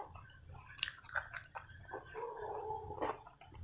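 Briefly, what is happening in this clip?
Close-miked chewing and biting of crisp raw onion: irregular wet crunches and mouth clicks.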